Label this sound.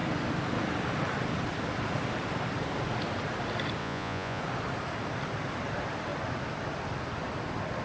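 road traffic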